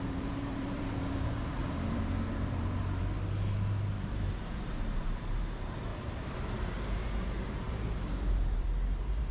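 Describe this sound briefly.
City street traffic: cars running on the road beside the pavement, a steady low noise.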